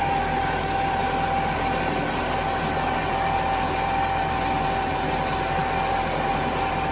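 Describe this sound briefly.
IMT 577 tractor's diesel engine running steadily under load, heard from inside the cab while the tractor pulls a SIP Tornado 70 forage harvester through standing corn. A steady whine runs throughout.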